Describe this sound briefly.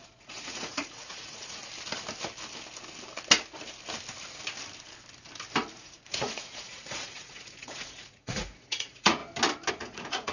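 Plastic packaging wrap crinkling and rustling as a window air conditioner's side panel is unwrapped.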